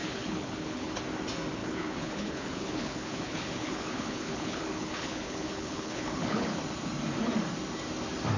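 Steady machine hum and hiss of an Amada Astro-100 robotic press brake cell running, with a steady low tone underneath. There are a couple of light clicks about one and a half seconds in and several dull thuds in the last three seconds.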